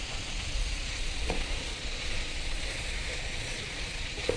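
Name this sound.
frying pan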